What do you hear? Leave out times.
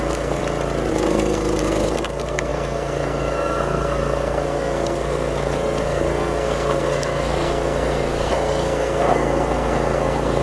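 Small gas engine of a 25-ton YardMax log splitter running steadily, its note shifting briefly a few times, with maple rounds cracking and splitting.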